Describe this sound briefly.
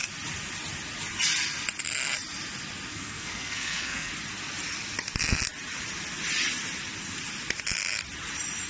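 Robotic arc welding.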